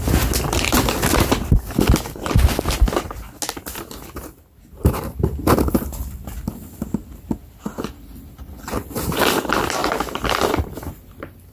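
A plastic dog-treat bag crinkling and tearing as it is opened and handled, with two sharp cracks one and a half to two and a half seconds in. Shorter bursts of rustling follow, with near-quiet gaps between them.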